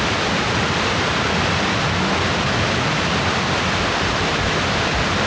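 A steady, even rushing noise with no breaks or distinct events.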